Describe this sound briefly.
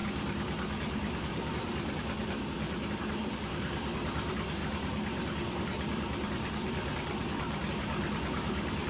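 Large band sawmill running steadily and ripping a teak log, a continuous mechanical drone of the motor and the band blade cutting through the wood.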